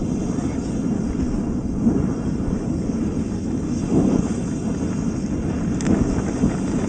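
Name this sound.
molten metal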